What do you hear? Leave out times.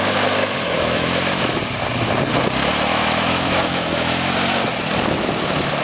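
Quad bike (ATV) engine running and revving up and down again and again as it is ridden in tight turns on loose gravel, with gravel crackling and spraying under the tyres.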